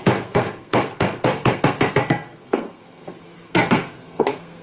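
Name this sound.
hammer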